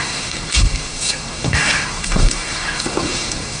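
Plastic wiring harness connectors being handled and pushed together, with one sharp click a little under a second in and a few fainter ticks and rustles of the loose wires.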